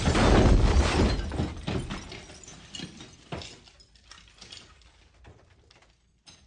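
The tail of a shattering crash: many scattered clinks and rattles that thin out and fade away over several seconds.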